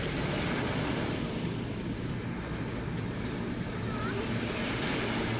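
Small waves breaking and washing up the sand, swelling about half a second in and again near the end, with wind rumbling on the microphone.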